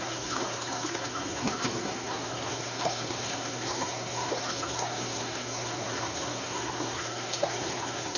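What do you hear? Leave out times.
Aquarium filter running in a turtle tank: water trickling steadily into the tank with scattered small drips, over a constant low hum.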